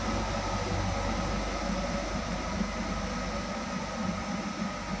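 Engines of a dump truck and a minibus pulling away up a wet mountain road, a low rumble that fades about halfway through, under a steady hiss.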